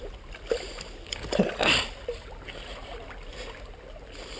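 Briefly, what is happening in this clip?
Seawater lapping and washing among shore rocks.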